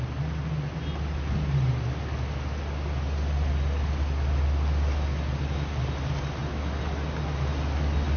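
Hyundai flatbed tow truck driving through deep floodwater: its engine running steadily while the water rushes and splashes around it.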